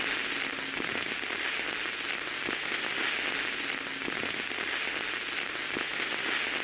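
Steady crackling hiss, dense with small clicks like rain on a surface, fading out just before the end.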